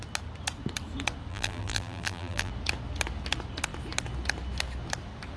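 Hand claps in an even rhythm, about three a second, which stop about four and a half seconds in, over a steady low hum.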